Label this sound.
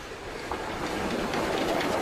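steam train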